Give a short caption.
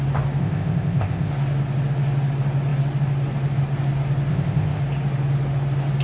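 Steady low machine hum from a household appliance or ventilation.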